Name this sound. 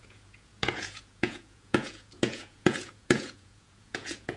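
spoon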